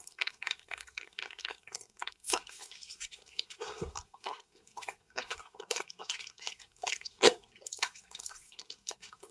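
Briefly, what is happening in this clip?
Soaked bar of lavender soap being lathered with water.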